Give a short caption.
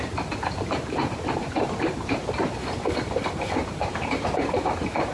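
Mead must (honey and water) sloshing inside a one-gallon glass carboy as it is shaken to mix, a quick, irregular patter of small splashes and knocks.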